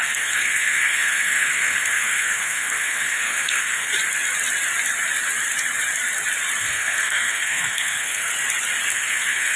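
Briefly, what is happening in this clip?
Heavy rain pouring down onto ground and vegetation.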